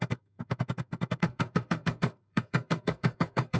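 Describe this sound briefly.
Hammer peening rivet pins through copper handle scales and a steel knife blade held in a bench vise.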